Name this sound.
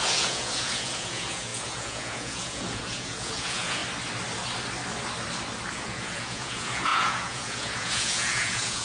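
knife cutting meat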